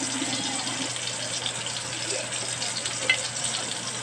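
Onion rings and fat sizzling in a hot cast-iron skillet, a steady hiss, with a single light clink of metal tongs about three seconds in.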